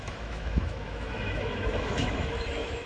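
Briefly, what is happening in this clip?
A 36 V, 800 W electric kids' quad driving by on asphalt with its speed limited.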